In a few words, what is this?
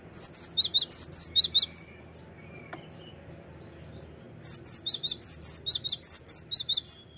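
tit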